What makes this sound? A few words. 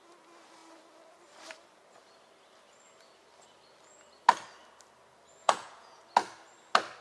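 axe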